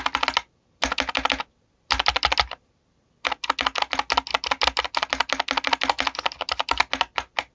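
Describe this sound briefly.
Mechanical keyboard with Kailh Box Red linear switches being typed on.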